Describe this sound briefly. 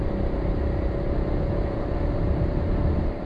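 KTM Duke 250's single-cylinder engine running at a steady speed while riding, under heavy wind rumble on a chest-mounted camera microphone.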